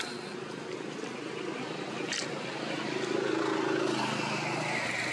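An engine humming steadily, growing louder about three and a half seconds in, with a single sharp click a little before that.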